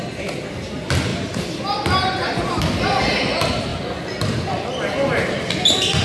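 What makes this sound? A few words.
basketball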